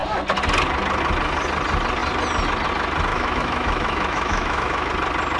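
Tractor engine starting about half a second in, then running steadily with an even, unchanging note.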